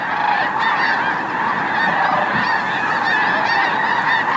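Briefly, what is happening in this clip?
A huge flock of migrating birds calling together in a dense, unbroken chorus of overlapping calls. A few brief soft clicks stand out now and then.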